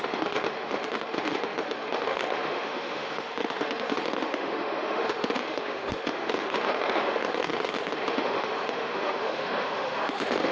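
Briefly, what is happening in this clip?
Aerial fireworks display: a dense, continuous crackling of many small bursts, with a few louder single bangs scattered through it.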